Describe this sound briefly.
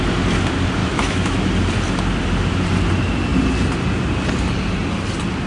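Steady low rumble and hum of background noise, with a few faint clicks.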